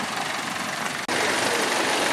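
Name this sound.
tractor engine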